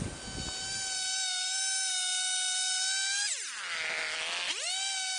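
Small two-stroke chainsaw running at high revs while ripping a log lengthwise through a wooden beam-guide mill, a steady high whine. About three and a half seconds in the pitch drops sharply and a rougher noise swells for about a second, then the engine climbs back to its steady whine.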